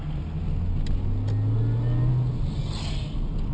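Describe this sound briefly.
Toyota Corolla T Sport Compressor's supercharged four-cylinder engine heard from inside the cabin while driving.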